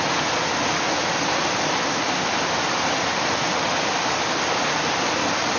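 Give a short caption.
Mountain creek rushing over boulders in shallow whitewater rapids: a loud, steady rush of water.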